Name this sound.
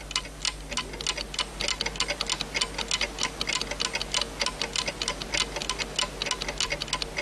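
alarm clock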